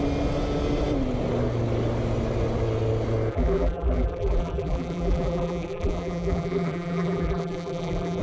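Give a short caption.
Scooter with a TPR 86cc big-bore kit on its two-stroke Minarelli engine, under way.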